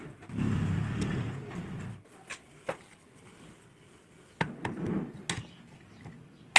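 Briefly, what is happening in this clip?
Handling noise from hands working with wires and a charger's pin plug at a small battery.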